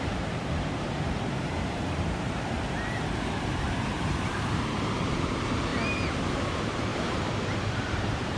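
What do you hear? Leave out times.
Steady wind noise on the microphone over a continuous wash of ocean surf.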